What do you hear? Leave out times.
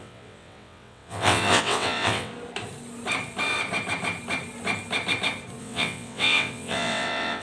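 Canon ink-tank inkjet all-in-one printer making a copy. It clicks and whirs as it starts up and pulls in the paper.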